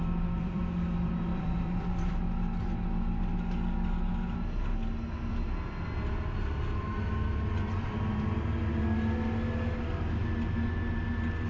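Fendt 828 Vario tractor's six-cylinder diesel engine and drivetrain droning steadily, heard inside the closed cab while driving on the road. The pitch eases a little around the middle and rises gradually through the second half.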